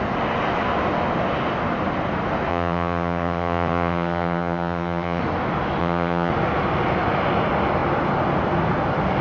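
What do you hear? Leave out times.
Jet engines of a Boeing 737-700 airliner running with a steady, even noise that holds at much the same level throughout.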